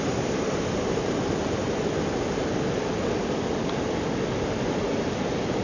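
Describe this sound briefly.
Steady, even rushing noise throughout, with a few faint ticks and no clear events.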